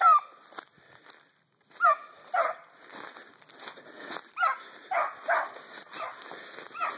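Young deer-tracking puppy giving about nine short, high yipping barks, each dropping in pitch, some in quick pairs, while running the trail. Footsteps rustle through dry leaf litter between the barks.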